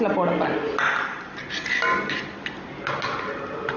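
A handful of sharp metal clinks, roughly a second apart, from a steel spoon and small steel bowl knocking against a stainless steel saucepan as desiccated coconut is tipped into jam syrup and stirred in.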